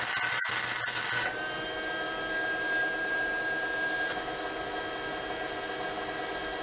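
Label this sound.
welder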